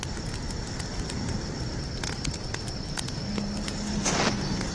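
Night ambience of a wood campfire crackling with scattered sharp pops, over a steady high cricket trill and a low rushing background. A low steady hum comes in past the middle, and a short hissing flare of noise stands out about four seconds in.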